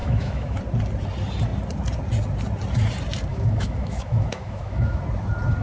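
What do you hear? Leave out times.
A vehicle engine runs with a low rumble.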